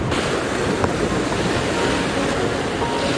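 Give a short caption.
Sea surf breaking on rocks, a steady rushing wash with wind on the microphone.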